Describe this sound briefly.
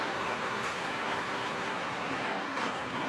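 Freight train of covered hopper wagons rolling past at close range: a steady loud rumble and hiss of steel wheels on rail, with a few short clacks over the rail joints as the last wagons go by.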